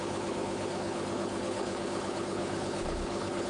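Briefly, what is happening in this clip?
OKK HMX-6000 horizontal machining center milling metal: a 125 mm face mill cutting at 500 rpm gives a loud, steady cutting tone.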